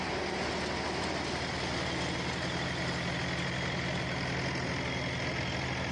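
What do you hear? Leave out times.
Tractor engine running steadily, driving a threshing machine as it works.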